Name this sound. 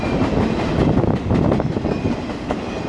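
freight train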